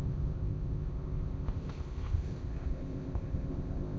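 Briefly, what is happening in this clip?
Steady low rumble of a car's engine and tyres on the road, heard from inside the cabin while driving.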